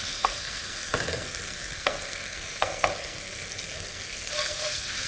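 Ginger-garlic-green chilli paste sizzling in oil in a nonstick frying pan, fried lightly without browning. A wooden spatula scrapes and stirs across the pan every so often.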